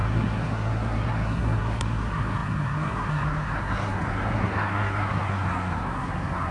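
Grumman AA-5A Cheetah's four-cylinder Lycoming engine running steadily at low power as the plane comes in to land, easing a little in the second half. A few sharp clicks come near the end.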